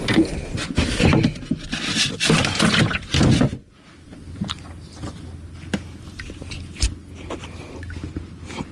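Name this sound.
boat handling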